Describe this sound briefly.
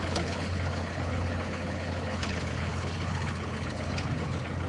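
2001 CAT 302.5 mini excavator's diesel engine running steadily while the boom and arm are worked hydraulically.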